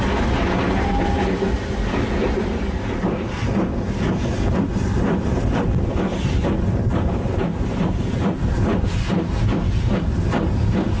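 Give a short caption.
Steam locomotive hissing steam.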